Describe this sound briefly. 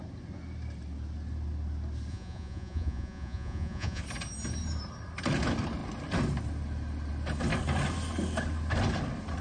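Heil front-loader garbage truck's diesel engine running.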